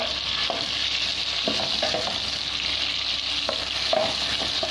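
Longganisa sausages frying in oil and butter in a pan, a steady sizzle with a few short clicks scattered through it.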